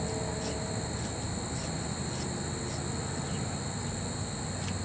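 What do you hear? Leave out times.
Steady high-pitched insect drone over a low background hum, with faint light clicks and ticks of hands working wire connections at a contactor in an open sheet-metal electrical panel.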